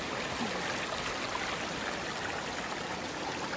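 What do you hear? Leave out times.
Shallow rocky stream running over stones.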